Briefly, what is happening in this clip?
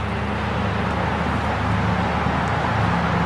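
A single shot from a Glock 19X 9mm pistol firing 115-grain ball ammunition.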